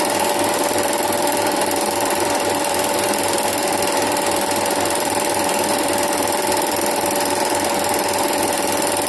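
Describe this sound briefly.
Film projector running, its mechanism making a rapid, even clatter over a steady hum.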